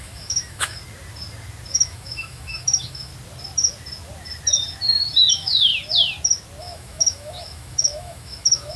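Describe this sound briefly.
Rural outdoor ambience.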